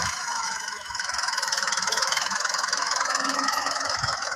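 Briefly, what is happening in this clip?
TAFE 5900 DI tractor's diesel engine running hard while its rear rotary tiller churns the soil.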